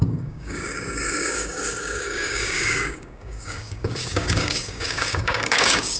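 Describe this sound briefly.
Hands handling and rubbing a paper template against a plywood board: paper rustling and scraping.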